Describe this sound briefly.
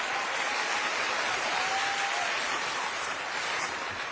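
Studio audience applauding and cheering, with a few shouts rising above the clapping.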